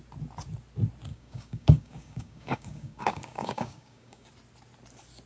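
Resin drills of a finished diamond painting being rubbed and scratched, giving faint, irregular crunchy clicks and scratches that stop about three and a half seconds in.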